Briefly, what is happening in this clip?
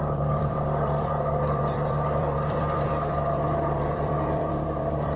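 Diesel engine of a remote-controlled padfoot (sheepsfoot) trench roller running steadily as the machine drives over loose dirt to compact it.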